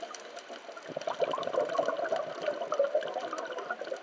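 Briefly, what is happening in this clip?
Scuba diver's regulator breathing heard underwater through the camera housing.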